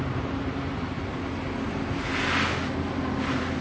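Screwdriver working on the screws of a small plastic DC water pump housing, with two short scraping sounds about two and three and a half seconds in, over a steady low hum.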